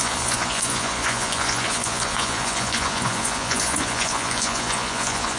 sizzling cooking on stove
Cooking noise. The sizzle of food frying up in a pan.
cook, cooking, fry, frying, kitchen, pan, sizzle, sizzling, stove